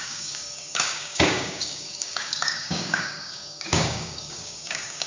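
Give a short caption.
Plastic bag of dry macaroni crinkling as it is handled, with scattered light taps and knocks.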